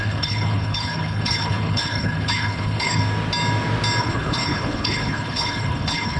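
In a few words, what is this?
crossing bell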